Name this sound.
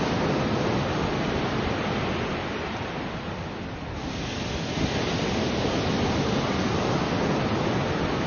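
noise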